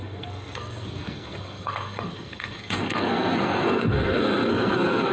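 Handheld butane torch on a gas canister being lit: a few light clicks, then a sharp ignition click about two and a half seconds in, after which the flame burns with a steady hiss.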